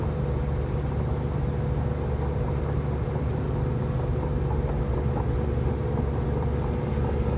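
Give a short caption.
Komatsu D53P crawler bulldozer's diesel engine running steadily, a low engine note with a steady whine over it.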